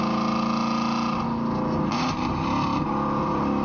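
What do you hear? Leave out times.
Straight-piped Ford Mustang Shelby GT350's 5.2-litre flat-plane-crank V8 with long-tube headers, heard through a microphone at the exhaust while driving. The engine note climbs slowly under light throttle and drops back several times between gears.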